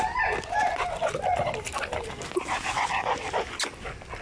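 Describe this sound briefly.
Presa Canario panting quickly with its mouth open.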